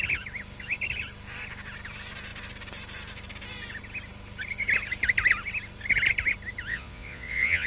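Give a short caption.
Newly hatched emperor penguin chick peeping.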